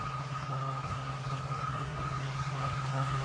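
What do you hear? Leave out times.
WDP 4D diesel-electric locomotive's engine drumming steadily as it approaches hauling a passenger train, growing louder throughout.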